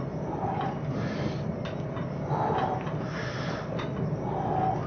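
A man's heavy, rhythmic breathing through a set of cable rope triceps extensions: a forced exhale every one to two seconds, with a few faint clicks.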